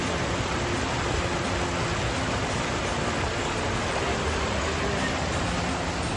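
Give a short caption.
Water rushing over a small cascade in a clear river: a steady, even rush of white water.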